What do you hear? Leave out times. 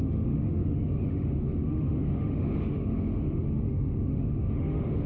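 Steady low rumble of wind buffeting an action camera's microphone, with a few faint clicks scattered through it.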